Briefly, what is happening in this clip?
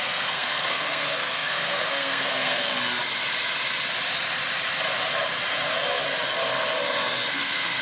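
Handheld angle grinder with a sanding disc running against the wooden end panel of a cabinet: a steady, loud hiss of abrasive on wood, with the motor's pitch dipping and rising now and then as the disc is pressed and eased.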